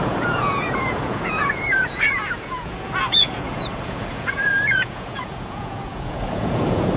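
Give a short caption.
Seagulls calling in a scattered series of short, gliding cries.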